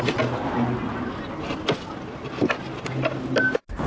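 A few scattered sharp clicks and knocks over a faint steady low hum, cut off abruptly near the end.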